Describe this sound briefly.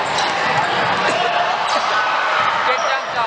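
Basketball bouncing on a hardwood gym floor during a game, over steady chatter of many voices.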